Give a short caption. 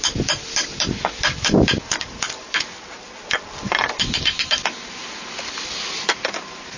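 Axe chopping into an upright ash board to hew out a handle blank.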